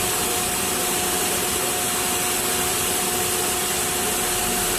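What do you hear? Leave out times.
CNC router machinery running steadily: an even mechanical hiss carrying two constant whining tones.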